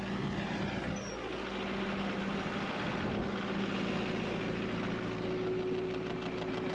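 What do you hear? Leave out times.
Diesel engine of a New Holland compact track loader idling steadily.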